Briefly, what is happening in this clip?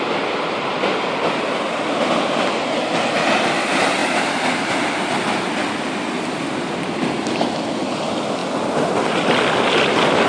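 Ocean surf breaking and the wash running up over the sand close by, a continuous rush.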